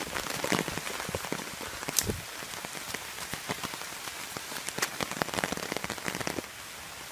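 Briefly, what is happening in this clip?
Footsteps running through leaf litter and undergrowth, with twigs crackling and foliage rustling against the runners.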